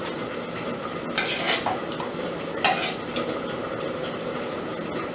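Metal slotted spoon clinking and scraping against a stainless steel pot and mixing bowl while boiled neck bones are ladled out: two short clusters of clinks a little over a second apart.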